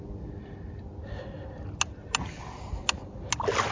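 A few sharp clicks over a quiet background, then near the end a loud splash as the hooked European catfish (wels) breaks the surface to gulp air beside the boat.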